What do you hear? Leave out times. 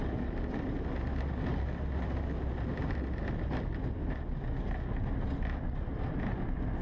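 Giovanola steel hypercoaster train rumbling along its track at speed, with a heavy rush of wind over the microphone.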